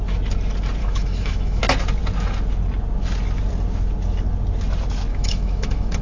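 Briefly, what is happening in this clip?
Close-up mouth sounds of someone biting into and chewing a birria taco.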